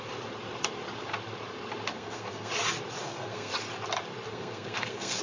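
Stiff brown paper rustling and rubbing as it is unrolled and smoothed flat by hand, in short scraping bursts, the loudest about two and a half seconds in. A steady low hum runs underneath.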